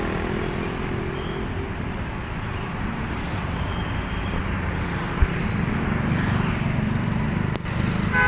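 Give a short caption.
Bus engine idling with a steady rumble.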